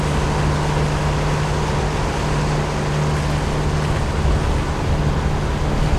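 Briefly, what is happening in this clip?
Leopard 45 catamaran's diesel engines running steadily under way, a low even hum, with wind noise on the microphone and water rushing past the hull.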